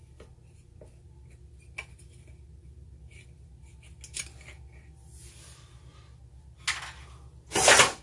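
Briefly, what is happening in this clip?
Small screwdriver clicking and scraping on the screws and plastic blanking plate of a solar charge controller while a screw is worked out, over a steady low hum.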